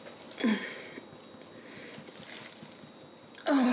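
Two short strained grunts, about half a second in and near the end, each falling in pitch. They come from effort while trying to snap a spiny king crab leg by hand.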